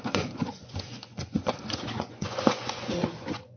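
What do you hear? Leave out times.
A cardboard box being torn open, with irregular sharp rips and knocks.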